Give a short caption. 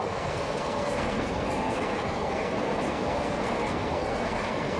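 Electric multiple-unit passenger train approaching and passing close by at speed.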